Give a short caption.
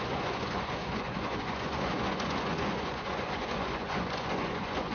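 Rain falling steadily on a car's windshield and body, heard from inside the car: an even hiss with many small drop ticks.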